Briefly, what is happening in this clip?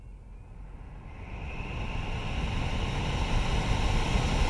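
Mac Studio (M1 Max) cooling fan being pushed toward full speed. A faint high-pitched whine.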